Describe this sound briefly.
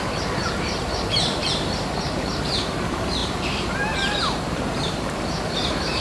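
Birds chirping: quick runs of short, high notes, with a few lower whistled notes in between, over a steady low background rumble.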